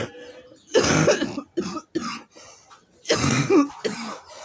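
A woman coughing repeatedly in short harsh bursts, in two bouts with a pause between. It is a chesty cough from a severe chest infection that has left her short of breath.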